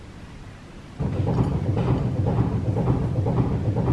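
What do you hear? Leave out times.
Washer-dryer tumble-drying clothes.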